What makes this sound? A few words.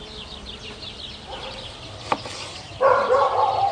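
livestock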